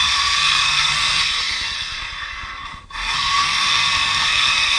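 Electric chainsaw running with a high whine as it cuts into a dead apricot tree trunk. About one and a half seconds in, its pitch and level sag. It stops for an instant about three seconds in, then spins back up to full speed.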